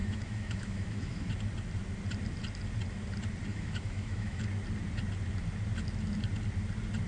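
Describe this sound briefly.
Underwater sound picked up by a Water Wolf camera towed through the water at about 2.5 knots: a steady low hum with a constant hiss and frequent small irregular clicks.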